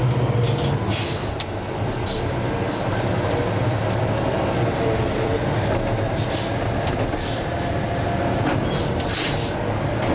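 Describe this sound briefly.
Madill 120 grapple yarder's diesel engine running under load, heard from the operator's cab, its pitch rising and falling as the machine works a log with the grapple.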